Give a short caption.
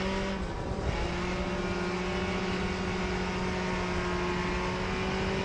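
Mini stock race car's four-cylinder engine heard from inside the cockpit, running hard at high revs with a steady pitch.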